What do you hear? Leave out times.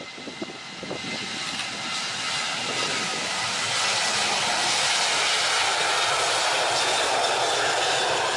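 Boeing 737-900ER's CFM56-7B jet engines at high power as the airliner rolls along the runway.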